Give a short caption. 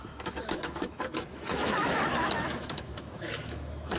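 Metallic clicks, knocks and rattles of a key and the sliding bolt latch being worked on a classic Mini's door.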